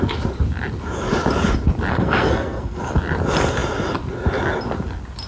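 Horse walking on soft arena sand: quiet, irregular hoof thuds.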